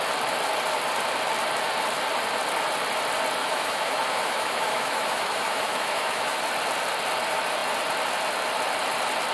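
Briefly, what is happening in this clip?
Steady cockpit noise of an Airbus A320 on final approach: a continuous rush of airflow over the airframe with the engines' hum underneath, unchanging throughout.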